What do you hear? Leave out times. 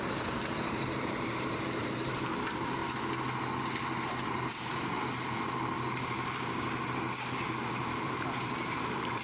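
Engine of an on-site concrete mixer running steadily, a constant drone that does not let up.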